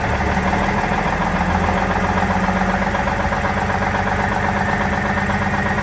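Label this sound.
truck engine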